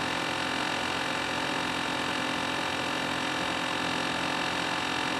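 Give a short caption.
Asus X543UA laptop's CPU cooling fan running with a steady whir of several tones.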